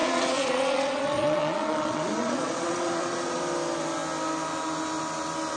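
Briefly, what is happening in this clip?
Drag-racing motorcycle launching hard from the starting line at full throttle, loud from the first moment, its engine pitch climbing and dropping with each upshift as it pulls away down the strip. Other engines keep running steadily near the line as it fades.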